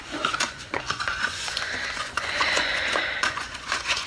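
Handling noise of small cosmetics packaging: scattered light plastic clicks, with a stretch of soft rustling in the middle.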